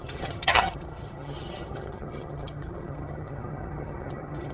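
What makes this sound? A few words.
axle shaft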